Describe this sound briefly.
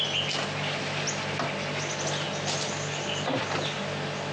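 Steady low machine hum underneath, with a few light knocks and rustles as a plant pot and plants are handled.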